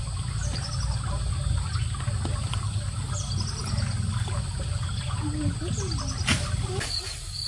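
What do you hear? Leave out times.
Insects chirping in a steady run of short high pulses.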